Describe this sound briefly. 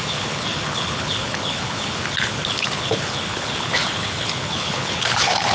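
Forest ambience: a steady, high, pulsing insect call, with a few short sharp clicks or snaps.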